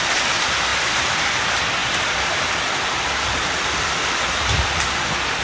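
Heavy rain falling steadily on a wet street and open ground, an even hiss with no speech, and one brief low bump about four and a half seconds in.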